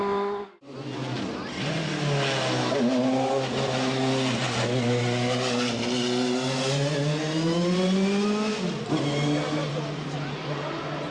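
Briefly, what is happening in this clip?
Dallara F301 Formula 3 car's engine at full throttle, repeatedly climbing in pitch and dropping back as it shifts up through the gears.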